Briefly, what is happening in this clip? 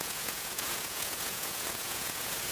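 Steady static hiss sprinkled with small crackles and pops, like the surface noise of an old film or record.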